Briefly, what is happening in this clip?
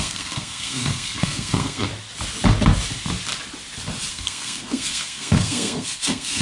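Partly inflated 24-inch latex balloon handled in furry fursuit paws, giving irregular low rubbing and bumping sounds.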